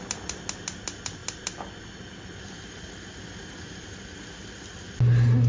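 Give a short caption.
Kitchen cookware and utensils clinking and knocking at intervals during cooking.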